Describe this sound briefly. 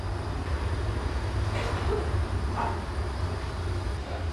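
Gas burner flames under the pot running with a steady low rumble.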